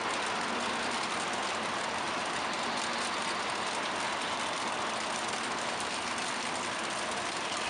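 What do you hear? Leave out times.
Steady rain falling on leaves and trees, an even hiss with faint ticks of individual drops. Small birds call over it.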